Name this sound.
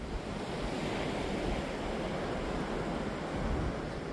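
ocean waves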